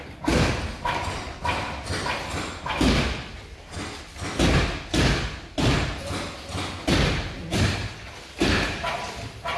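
Footsteps thudding and crunching over debris strewn across a concrete floor, a regular walking pace of about one step a second.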